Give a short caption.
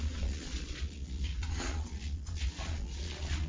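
A dog being washed by hand in a small tiled shower: scattered short wet rubbing and splashing sounds, over a steady low hum.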